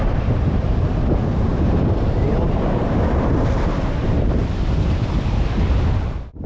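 Surf washing over a rocky reef shelf, with strong wind buffeting the microphone. The sound drops out suddenly near the end.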